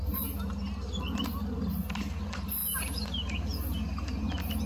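Outdoor ambience: small birds chirping in short scattered calls and insects buzzing in short, very high bursts about once a second, over a steady low hum.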